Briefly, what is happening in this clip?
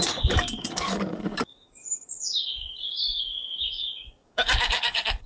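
Miniature model hand pump worked by hand.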